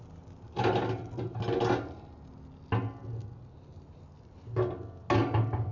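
Metal clatter and scraping from a turkey hanger hook knocking against the rebar bars and steel drum of a Pit Barrel Cooker as the turkey is lifted out. There are a few scraping rattles, with sharp clanks about three seconds in and again about five seconds in.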